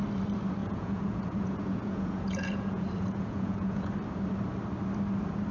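Water being poured from a glass flask into a glass graduated cylinder, a soft trickle with a short drip or splash a little under halfway through, over a steady low room hum.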